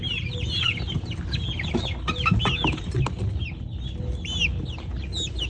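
A flock of young Cochin and Appenzeller Spitzhauben chickens peeping without a break: many short, high, falling chirps overlapping one another.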